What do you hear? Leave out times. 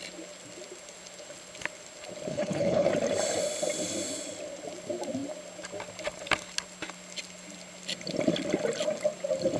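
A scuba diver's regulator breathing underwater.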